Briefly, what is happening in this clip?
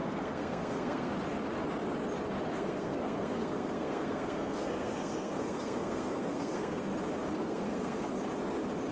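Minsk metro train running through a tunnel, heard from inside the passenger car: a loud, steady running noise of the moving train that holds even throughout.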